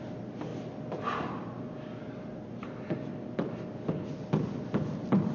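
Light taps and shuffling of hands and sneakers on a hardwood gym floor as a person walks out into an inchworm, with irregular taps in the second half. A soft breath about half a second in and a faint steady hum lie underneath.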